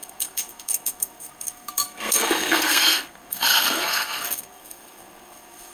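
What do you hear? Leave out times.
A spoon stirring and scooping a thick coconut macaroon mixture in a ceramic bowl, clinking and scraping against the bowl in scattered bursts.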